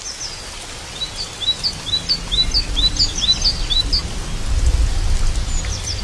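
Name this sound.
birdsong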